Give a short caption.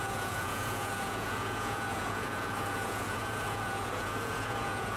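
Fire engine running at a working truck fire: a steady low engine hum with a faintly wavering high whine over it and a constant rushing noise.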